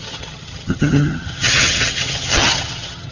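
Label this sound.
leaves rustling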